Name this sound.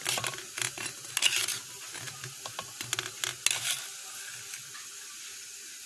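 spoon stirring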